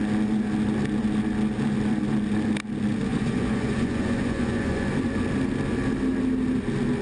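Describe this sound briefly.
Mercury outboard engine running at high, steady revs on a speedboat at speed, over the rush of wind and water spray.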